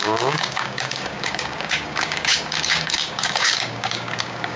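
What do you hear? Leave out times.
Foil booster-pack wrapper of Pokémon trading cards crinkling and crackling in the fingers as it is worked open by hand, with dense sharp crackles throughout.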